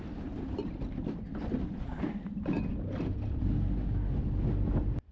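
Outboard motor of a fishing boat running steadily, with water and wind noise over it; it cuts off suddenly about four and a half seconds in.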